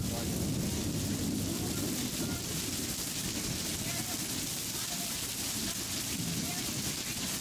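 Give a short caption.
Hurricane wind and heavy driving rain: a steady, loud, deep rumble of wind buffeting the microphone under the hiss of the rain.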